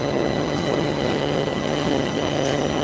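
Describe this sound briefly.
Metro train running in the station.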